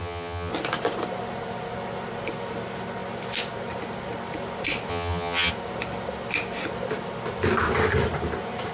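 Sharp, scattered clicks of a small screwdriver against the hard plastic shell of a USB power supply as its welded seam is pried at, with a quick cluster of knocks near the end.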